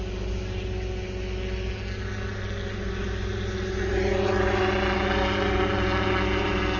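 Unmanned crop-spraying helicopter flying over rice paddies while spraying pesticide: a steady rotor hum made of several even tones. It grows louder about four seconds in as the aircraft comes nearer.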